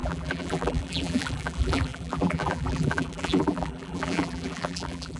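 Water splashing against a small wooden boat, with scattered knocks and clatter from people moving about in it.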